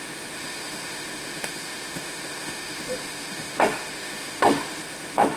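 Three chopping strokes of a blade into wood. They start about three and a half seconds in and come about three-quarters of a second apart, over a steady high insect drone.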